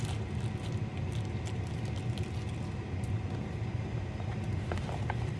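Steady, loud hum of a kitchen fan running, with faint crinkles of plastic wrap and a plastic food bag being handled.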